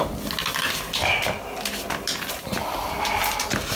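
Scattered sharp clicks and scuffs from a bulldog tugging on a rope toy on a wooden floor, most of them in the first two seconds.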